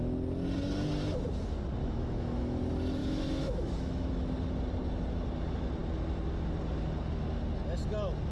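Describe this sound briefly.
Turbocharged 2JZ-GTE straight-six engine of a 1996 Lexus SC300, heard from inside the cabin, pulling hard through the gears of its CD009 six-speed.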